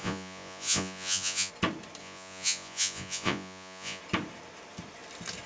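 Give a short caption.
Hand-held can opener being cranked around the rim of a steel GP-5 gas mask filter canister.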